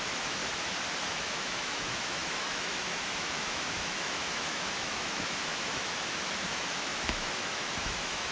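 Steady, even rush of water noise. A few soft footsteps on the trail come near the end.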